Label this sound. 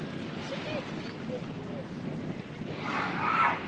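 boat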